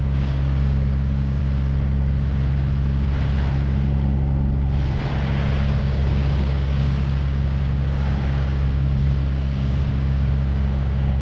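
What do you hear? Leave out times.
Small aircraft's engine running with a steady, loud drone.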